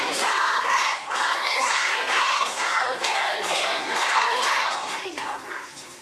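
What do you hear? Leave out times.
A roomful of children singing and shouting loudly together, with hand claps.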